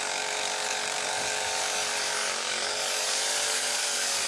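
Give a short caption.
Small GX50-clone four-stroke engine of a knockoff Honda kombi trimmer running at high speed.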